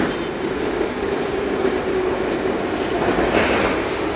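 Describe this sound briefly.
A London Underground 2009 Stock train pulls out of the platform and accelerates away.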